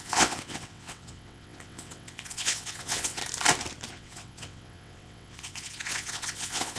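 Foil wrapper of a trading-card pack crinkling and tearing as it is torn open by hand, in three spells of rustling with short pauses between them.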